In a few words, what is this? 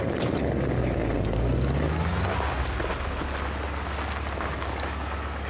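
suitcase wheels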